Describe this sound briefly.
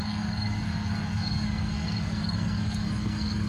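Combine harvester running steadily with its unloading auger engaged, heard from a distance as a constant low engine drone. A faint, regular high ticking runs along with it.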